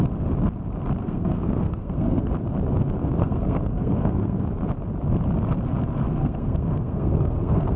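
Strong wind buffeting the microphone, over the steady wash of heavy surf breaking on the beach.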